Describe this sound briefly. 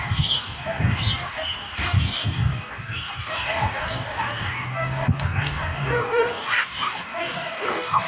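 Dogs giving short, high-pitched yelps and calls at scattered intervals.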